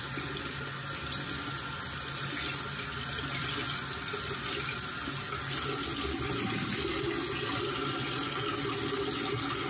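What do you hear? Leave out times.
Bathroom sink tap running steadily, with water splashing unevenly as a face is washed under it.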